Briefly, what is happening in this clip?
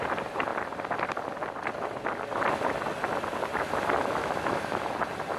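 Motorcycle riding at speed: steady wind buffeting on a helmet-mounted camera's microphone.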